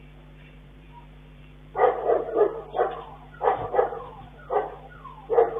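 A dog barking in a run of about eight short barks, some in quick pairs, starting about two seconds in and stopping near the end. It is heard through a security camera's microphone, which sounds thin, over a faint steady hum.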